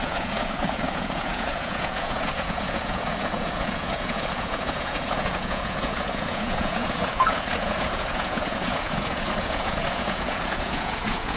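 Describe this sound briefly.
Water from an irrigation pump gushing up out of an outlet pipe and splashing into a muddy field channel, a steady rushing splash.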